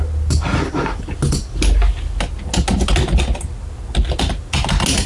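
Computer keyboard being typed on, in an irregular run of short, fairly faint key clicks.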